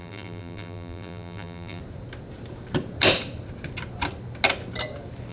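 Small metal clicks and one sharp snap about three seconds in, as a retaining pin is pushed onto a refrigerator compressor's mounting stud to secure the compressor.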